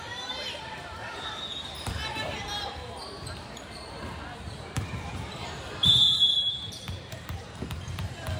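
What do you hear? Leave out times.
A volleyball rally in an echoing gym.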